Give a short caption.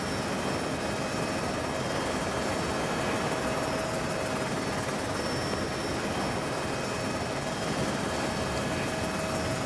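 Steady helicopter noise, the engine and rotor drone of the aircraft carrying the camera, with a constant hum-like tone running through it.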